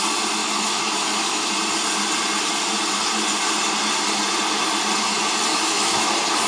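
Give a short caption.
Steady hiss of steam from a standing BR Standard Class 9F locomotive.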